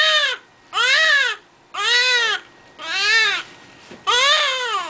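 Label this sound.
baby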